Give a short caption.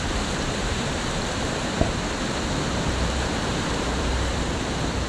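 Fast, swollen river water rushing and churning over rocks: a steady, even rushing noise, with a couple of brief knocks.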